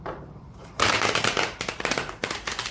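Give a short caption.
Tarot cards being shuffled by hand.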